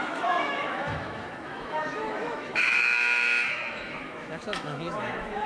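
Gymnasium scoreboard horn sounding once for about a second, starting suddenly halfway through, over murmuring crowd voices in the gym.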